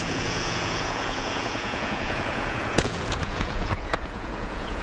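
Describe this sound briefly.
Military vehicle engines running with a steady low rumble.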